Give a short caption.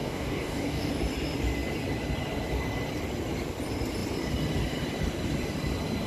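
Southern Class 377 Electrostar electric multiple unit at the platform, giving a steady low hum and rumble from its onboard equipment.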